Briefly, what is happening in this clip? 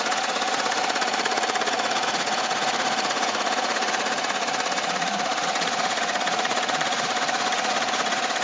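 2005 Amaya single-head, 16-needle commercial embroidery machine stitching a design: a fast, steady run of needle strokes with an even tone running under it.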